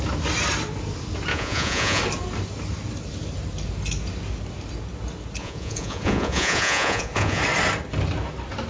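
Handling noise: the phone's microphone rubbing against cloth in several brushing rubs, the loudest around seven seconds in, over a steady low rumble.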